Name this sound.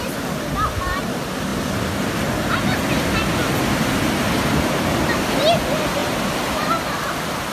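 ocean surf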